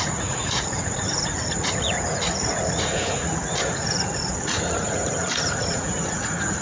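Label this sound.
sickle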